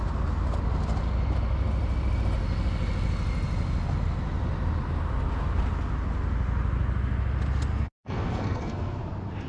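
Road traffic driving around a roundabout: a steady low rumble of passing cars. The sound cuts out for a split second near the end, then carries on a little quieter.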